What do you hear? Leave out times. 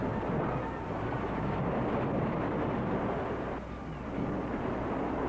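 Beach ambience.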